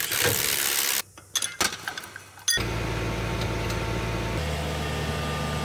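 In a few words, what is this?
loader engine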